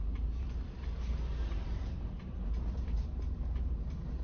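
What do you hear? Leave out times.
Cabin sound of a Hino RM 280 coach's rear-mounted diesel engine pulling away at low speed: a steady low rumble with road noise and occasional small rattles from the interior.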